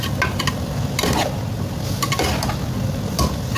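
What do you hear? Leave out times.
Metal ladle stirring rice in a steel pot of boiling mutton stock: irregular clinks and scrapes of the ladle against the pot over a steady hiss from the liquid.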